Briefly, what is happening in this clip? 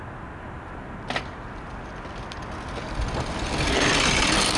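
Bicycle ridden on a paved street.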